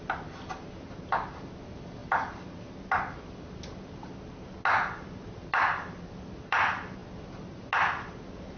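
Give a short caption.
Kitchen knife roughly chopping olives on a cutting board.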